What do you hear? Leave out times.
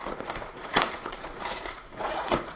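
Packaging of a Pokémon card collector box being worked open by hand, crinkling and scraping with sharp clicks and snaps at irregular moments. It is a stubborn box, tough to open.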